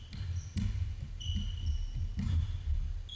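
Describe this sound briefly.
Basketball bouncing on a hardwood gym floor, with irregular thuds of running feet and many short, high sneaker squeaks, echoing in a large gym.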